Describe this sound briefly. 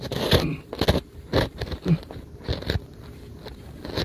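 Band clamp on a flexible plastic pipe coupling being tightened hard with a hand tool: irregular clicks, creaks and scrapes.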